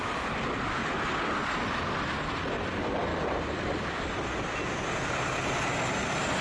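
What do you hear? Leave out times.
Heavy diesel trucks driving past, a steady mix of engine and tyre noise.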